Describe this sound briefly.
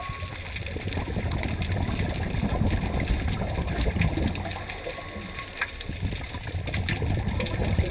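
Scuba regulator exhaust bubbles from a diver's exhaled breath, heard underwater through a GoPro's waterproof housing.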